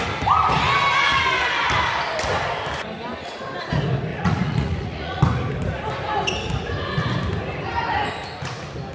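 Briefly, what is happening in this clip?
Volleyball rally in a gym: repeated sharp slaps of the ball off players' arms and hands, with shouted calls between players, echoing in the large hall.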